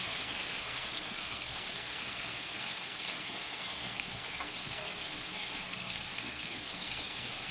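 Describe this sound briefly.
Mustard paste frying in hot oil in a kadai: a steady sizzle that eases a little over time.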